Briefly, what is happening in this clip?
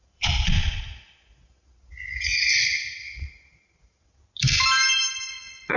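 A string of separate short sounds.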